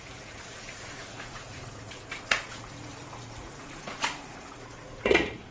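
Milky gravy in a kadhai simmering with a soft, steady bubbling hiss. A few sharp clicks break through; the loudest comes near the end, as a glass lid is set down on the pan.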